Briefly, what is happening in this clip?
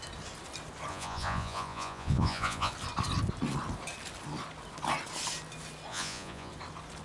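Two dogs play-wrestling.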